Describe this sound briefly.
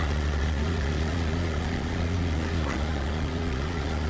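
Small boat's engine running at a steady speed: a low, even drone with a faint steady hum above it.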